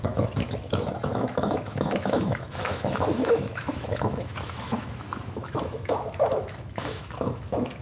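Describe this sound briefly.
A pug eating a treat noisily: fast, irregular chewing and smacking sounds with a few short grunts.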